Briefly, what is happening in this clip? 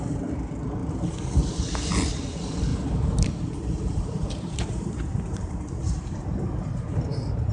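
Phone microphone handling noise: the phone rubbing and knocking against a nylon jacket.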